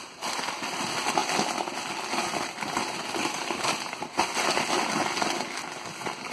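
Crumpled newspaper rustling and crackling continuously as hands pull packing out of a cardboard box and unwrap a small diecast toy car.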